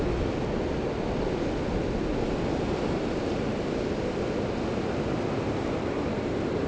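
Winooski River floodwater rushing past in a steady, unbroken noise: a river running high and fast after heavy rain.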